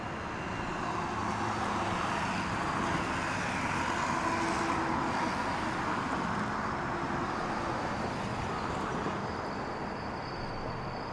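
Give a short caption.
Steady outdoor rumble of city traffic and rail-yard noise, with faint whining tones that come and go.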